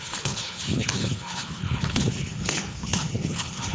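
A basketball bouncing on a concrete court as it is dribbled, an irregular series of knocks, mixed with players' footsteps.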